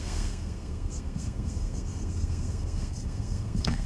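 Marker pen writing on a whiteboard: a series of faint, short, squeaky strokes over a steady low room hum.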